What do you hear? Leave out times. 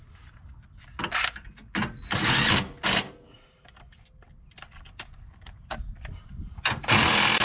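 Hand tools clicking and clanking on metal parts, with a few short bursts of a power tool.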